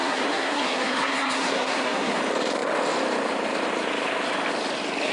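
Saito FG-84R3 three-cylinder radial four-stroke engine of a giant-scale RC model warplane running in flight, heard at a distance as a steady propeller drone that swells briefly a little under three seconds in.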